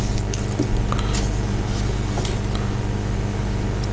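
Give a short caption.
Room tone of a home voice recording: a steady low electrical hum and a thin high whine.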